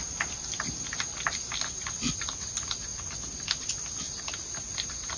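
A cat lapping from a shallow dish: faint, quick, irregular wet clicks of its tongue, several a second.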